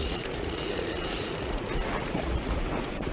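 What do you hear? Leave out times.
Spinning fishing reel's mechanism whirring and clicking, over low buffeting from wind on the microphone.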